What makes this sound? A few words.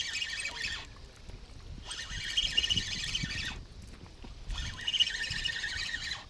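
fishing reel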